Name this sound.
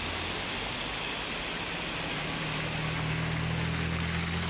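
truck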